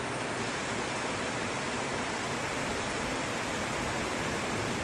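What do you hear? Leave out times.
Intense heavy rain falling steadily on trees and foliage, a dense even hiss that holds at one level throughout.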